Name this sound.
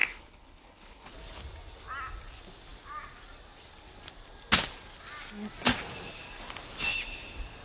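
birds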